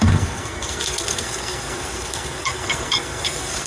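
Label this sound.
chopsticks and bowl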